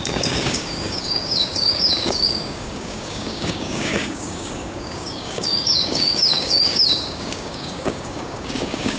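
A small songbird singing twice, each phrase a run of six or seven high, falling notes, over a steady outdoor rustle and a few soft knocks of gear being handled on dry leaves.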